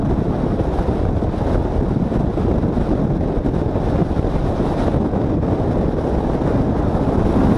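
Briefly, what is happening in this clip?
Wind rushing over the microphone of a camera on a moving motorcycle, a loud, steady rumble with road noise mixed in.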